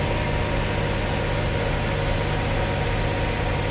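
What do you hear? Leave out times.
Crane engine running steadily while it holds a sailboat hull in its slings.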